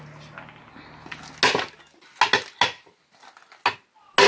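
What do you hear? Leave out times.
Hatchets chopping dry firewood.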